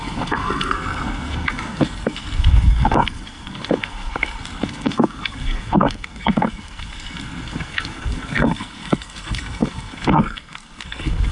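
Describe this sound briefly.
Muffled water noise picked up by a camera underwater: a low rumble of moving water with frequent irregular knocks and clicks.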